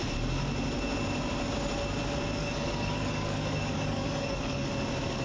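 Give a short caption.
Loud, steady jet whine on the airport ramp with two high, piercing steady tones over a dense roar.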